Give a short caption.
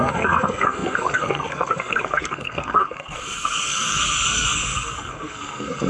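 Scuba diver breathing through a regulator underwater.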